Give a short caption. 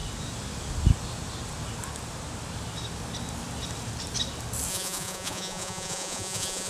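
Outdoor ambience: faint scattered bird chirps over a steady low hum.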